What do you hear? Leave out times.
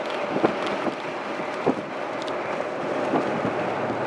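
Jeeps driving by on a paved road.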